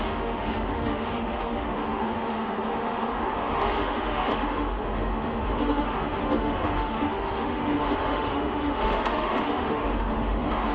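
Steady, loud roar of a rain-wrapped F3 tornado's winds, with a few scattered sharp ticks on top.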